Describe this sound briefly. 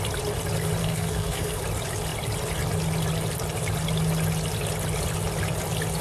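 Garden pond fountain with a bell-shaped nozzle, its sheet of water falling and splashing steadily into the pond surface.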